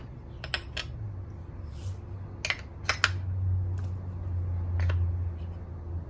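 Scattered light clicks and taps as whole spices and a spoon knock against small porcelain dishes while the spices are tipped into a spice bag, over a low steady hum.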